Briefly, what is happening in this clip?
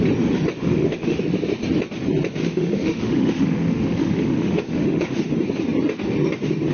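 Passenger train coaches rolling past close by, wheels clattering over the rail joints in a steady rumble. The train is running at restricted speed over freshly repaired track.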